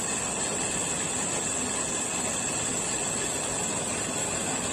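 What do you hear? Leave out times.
Small BRRI rice combine harvester running steadily as it cuts standing paddy: a loud, even mechanical din with no break.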